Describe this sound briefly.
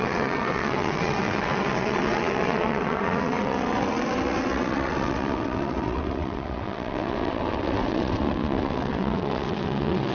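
Lockheed Martin F-35 Lightning II's single F135 jet engine, loud, as the fighter flies past.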